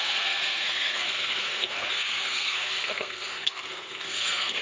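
Water poured into a hot wok of oil-fried yam bulbils and spices sizzles and hisses steadily, while a spatula stirs through the pieces.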